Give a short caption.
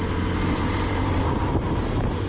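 Motolux MTX 125 motorcycle engine running under way, its pitch rising and falling a little with the throttle, under steady wind noise on the microphone and the hiss of tyres on a wet road.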